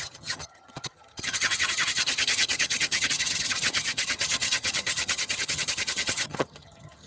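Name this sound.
hand sanding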